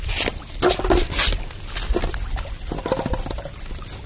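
Footsteps on lakeshore stones: several sharp clicks and knocks in the first second and a half, over a faint lapping of water.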